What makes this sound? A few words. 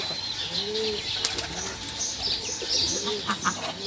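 pigeon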